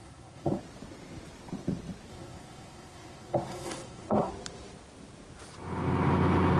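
A few light clicks and taps as a steel watch case is handled on a metal holder. About two-thirds of the way in, the steady hum of a laser welding machine with its fan running fades in and holds.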